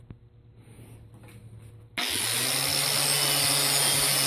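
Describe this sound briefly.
Angle grinder with a knotted wire wheel scrubbing the paint off a carbon dioxide cylinder.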